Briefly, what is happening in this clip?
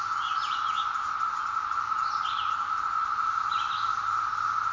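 Chorus of 17-year periodical cicadas: a steady, unbroken drone across the woods, with songbirds chirping over it throughout.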